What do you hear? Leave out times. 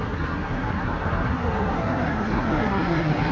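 Road traffic driving past.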